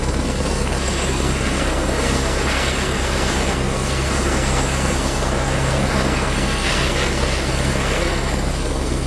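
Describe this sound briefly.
Helicopter running steadily close by on its landing pad, a continuous engine and rotor sound with a low steady hum.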